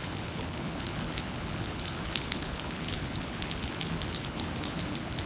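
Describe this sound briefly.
Heavy rain pouring onto wet, puddled pavement: a steady hiss dotted with many sharp ticks of individual drops.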